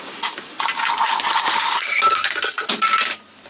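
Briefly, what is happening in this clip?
Soldering iron tip being cleaned in a brass-wool tip cleaner: repeated bursts of scratchy metallic clinking and rustling with short pauses between them.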